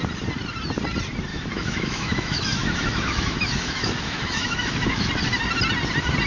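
Australasian gannet colony calling: many short calls from many birds overlapping continuously, over a steady low rumble.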